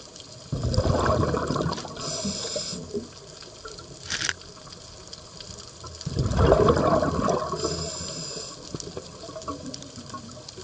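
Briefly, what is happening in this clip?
Scuba diver's regulator underwater.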